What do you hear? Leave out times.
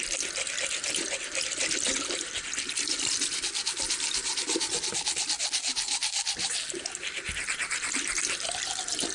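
Small birds chirping in short, scattered calls.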